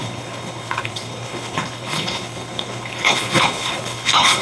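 Steel knife and fork cutting into a roasted Cornish hen on a plate: soft scrapes and clicks at first, then two louder runs of knife-on-plate scraping and clinking in the last second and a half.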